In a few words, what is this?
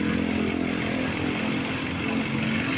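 street traffic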